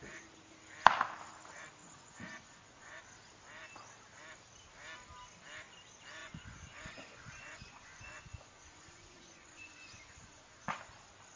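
Water birds on a pond calling in a steady run of short, repeated calls, about three every two seconds. A sharp knock comes about half a second in and another near the end.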